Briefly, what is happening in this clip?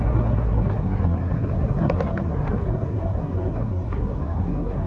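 A double-decker bus's engine and road rumble, heard from inside on the upper deck while it drives.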